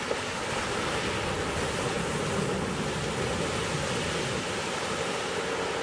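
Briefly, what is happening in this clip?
Wind rushing over the microphone, a loud even rush that drowns most else.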